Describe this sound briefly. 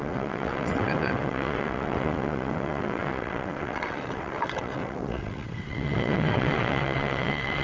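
Wind rushing over the camera microphone during a tandem paraglider flight, a steady noise that swells and dips, with a couple of brief knocks.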